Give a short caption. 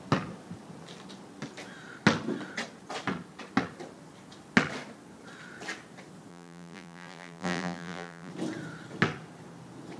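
Basketball bouncing on pavement and striking the hoop, heard as about a dozen sharp, irregularly spaced bangs and thuds.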